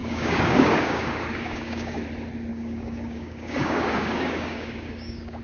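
Small waves on a calm sea washing onto the beach twice, about half a second in and again about three and a half seconds in, each a soft rush that swells and fades. A steady low hum runs underneath.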